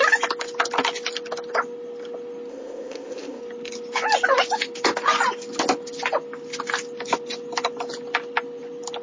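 Wooden boards knocking on a workbench and one-handed bar clamps clicking as they are ratcheted tight, with a few short squeaks near the start and about four seconds in.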